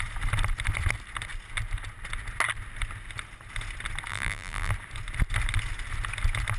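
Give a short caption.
Downhill mountain bike ridden fast over a rocky, rooty trail: wind on the helmet-mounted microphone and tyres rumbling over the ground, with frequent knocks and rattles from the bike.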